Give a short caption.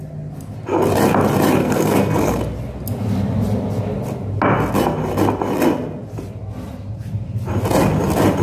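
Stone roller rubbed back and forth on a flat stone grinding slab (shil-nora), crushing soaked atap rice.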